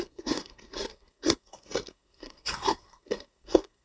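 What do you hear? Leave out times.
Close-miked crunching and chewing of hard flower-shaped pieces of pink ice, many sharp crunches in quick runs with short lulls between bites.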